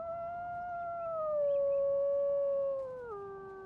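A wolf howling: one long howl that rises in pitch at first and holds steady, then drops to a lower note about three seconds in and fades.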